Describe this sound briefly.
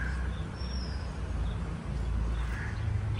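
Birds calling.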